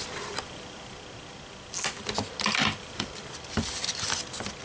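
Double-sided tape being pulled off its roll and pressed onto a paper panel on a cutting mat: a few sharp crackling clicks about two seconds in, then lighter ticks and rustles.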